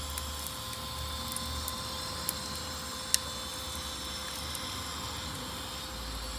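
Wind rumbling on the microphone over a faint steady hum, with a single sharp click about three seconds in.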